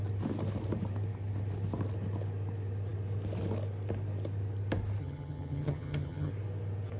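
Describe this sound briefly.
Sliced mushrooms tipped off a chopping board into a pressure cooker of simmering potato curry: soft plops and a few scattered knocks over gentle bubbling, with a steady low hum underneath.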